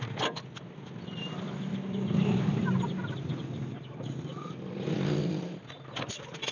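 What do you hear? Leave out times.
Electric arc welding on a tricycle sidecar's tread-plate siding, in short bursts: a low buzz and crackle of the arc that stops and starts.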